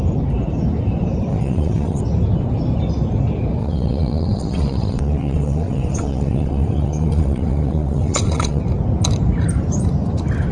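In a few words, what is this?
bird feeder ambience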